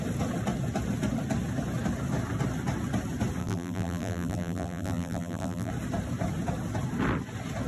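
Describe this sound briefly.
Mobile jaw crusher running under load: a steady heavy machine drone with a constant crunching and knocking of large rock slabs being broken between the jaws.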